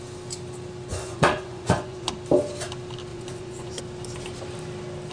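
Hands and a small tool knocking and clicking against the metal and plastic parts around the EVAP canister while the vent solenoid is fitted back in, about four sharp knocks between a half and two and a half seconds in. A steady hum runs underneath.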